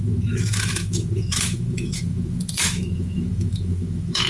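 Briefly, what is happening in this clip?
Small kitchen knife cutting into a firm, lightly green guava.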